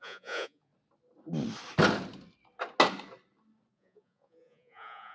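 Plate-loaded leg extension machine's weight arm coming down with two heavy thunks about a second apart, alongside a strained, groaning exhale from the lifter after a hard set.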